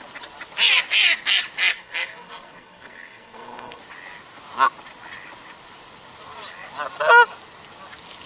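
Canada geese honking: a quick run of about five honks about half a second in, getting quieter, a single short honk near the middle, and one louder honk near the end.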